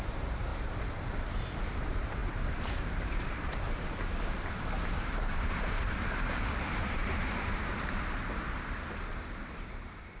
Songhu Road, Yangpu District - walking on the road
Aircraft flying through, Environmental sounds, in the Street, Suburbs, Traffic Sound, Beat sound construction site, Binaural recording, Zoom H6+ Soundman OKM II
Shanghai, China, 25 November 2013, ~12:00